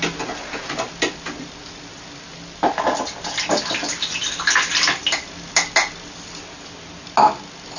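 A spoon stirring borax into a cup of water until it dissolves, clinking and scraping against the cup in scattered taps, with one sharper clink near the end.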